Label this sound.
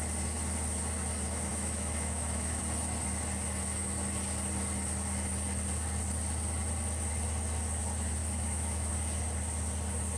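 car engine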